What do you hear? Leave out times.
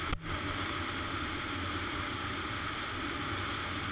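Steady hiss of skis gliding over groomed snow, mixed with wind rushing over the microphone.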